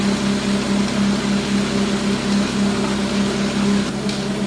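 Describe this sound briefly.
A volumetric concrete mixer truck running while it discharges concrete down its chute, a loud, steady, pulsing mechanical hum.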